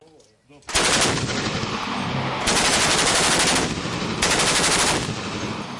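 Automatic weapon firing three long, rapid bursts, the loudest sound, with a rolling echo trailing off after the last.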